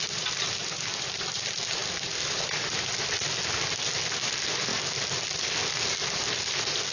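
Hailstones 2 to 3 cm across falling with rain on wet terracotta tiles and garden soil: a steady hiss dotted with many sharp, irregular clicks of stones striking.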